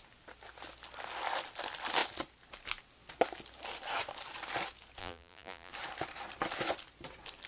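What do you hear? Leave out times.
Foil-wrapped baseball card packs crinkling and rustling as they are taken out of a cardboard hobby box and handled, with a few sharp taps and clicks among them.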